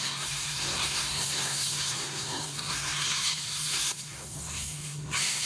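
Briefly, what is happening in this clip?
Handheld plasma cutter cutting 14-gauge sheet steel: a loud, steady hiss of the cutting arc and air.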